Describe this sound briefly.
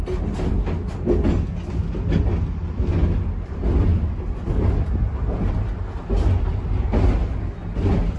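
Electric trolley car running on track, heard from inside the car.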